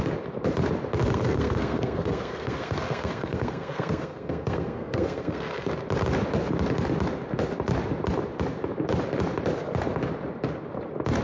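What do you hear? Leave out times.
Many fireworks going off at once from several places, a dense barrage of sharp bangs that runs without a pause.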